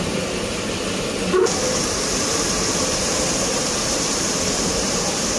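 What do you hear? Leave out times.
Onion masala sizzling in hot oil in a pot.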